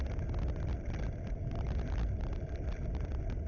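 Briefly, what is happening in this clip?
Wind rumble and road noise on the microphone of a camera riding on a moving mountain bike, with scattered knocks and rattles as it bumps over rough grass singletrack.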